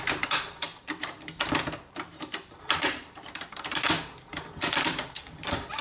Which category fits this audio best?
Sound effects > Objects / House appliances